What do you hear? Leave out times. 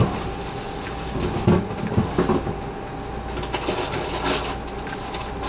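Jars and containers knocking and clattering on refrigerator shelves as someone rummages through them.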